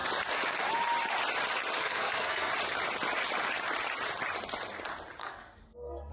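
Audience and graduates applauding, a dense patter of many hands clapping, which cuts off suddenly near the end.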